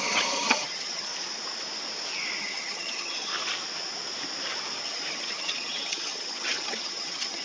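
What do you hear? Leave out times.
Steady high insect drone in tropical forest.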